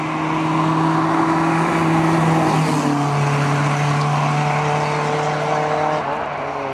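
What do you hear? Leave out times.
Rally cars, among them an Opel Corsa A with a 1.2-litre engine, driven hard past the camera: the engine revs climb and drop again and again through gear changes and braking.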